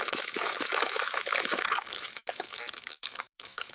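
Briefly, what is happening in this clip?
Crinkling of a chip bag as a hand rummages inside it, mixed with the crunch of chips being chewed. Irregular crackles in short runs that start and stop.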